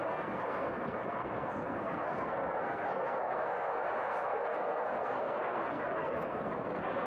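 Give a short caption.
Jet noise from a Saab JAS 39C Gripen's single Volvo RM12 turbofan during a display, running continuously and rising and falling as the aircraft manoeuvres.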